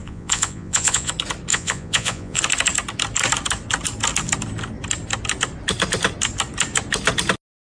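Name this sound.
keyboard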